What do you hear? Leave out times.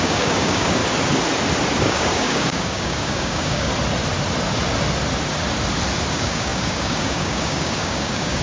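A large waterfall and fast whitewater rapids rushing, a steady dense noise of churning water.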